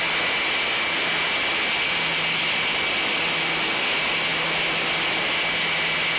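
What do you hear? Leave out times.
Loud, steady rush of airflow over the microphone of a camera riding on a flying RC electric glider, with a thin steady high whine and a low hum that drops in and out.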